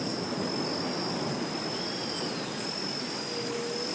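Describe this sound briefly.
A steady chorus of insects chirring in a fast, even pulse on one high pitch.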